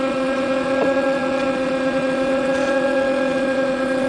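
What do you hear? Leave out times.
Small egg incubator's fan motor humming steadily.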